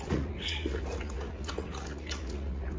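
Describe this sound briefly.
A person chewing a mouthful of French toast stick close to the microphone, with many small scattered mouth clicks and smacks.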